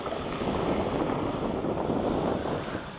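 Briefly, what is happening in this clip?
Rushing water and wind buffeting the camera's microphone on a waterslide ride.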